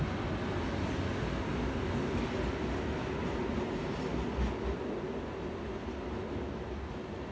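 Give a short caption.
Electric trains moving through a railway station: a steady rumble of wheels on track, first from a VR Sm4 electric multiple unit.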